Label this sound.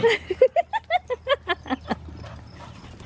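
dog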